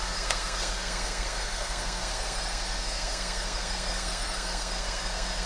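Steady fan-like whooshing noise with a low constant hum.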